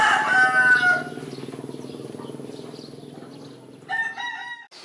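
Rooster crowing: one long crow that ends about a second in, then a shorter call near the end, over a steady low hum. The sound cuts off suddenly just before the end.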